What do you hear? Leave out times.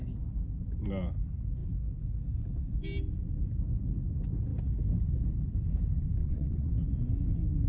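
Steady road rumble inside a moving car's cabin.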